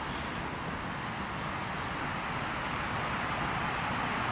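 Steady hiss of passing road traffic, a car swelling louder toward the end, with a few faint high bird chirps in the first half.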